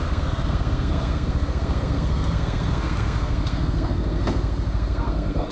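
Motorcycle engine running steadily at low revs, a low, evenly pulsing rumble that cuts off abruptly near the end.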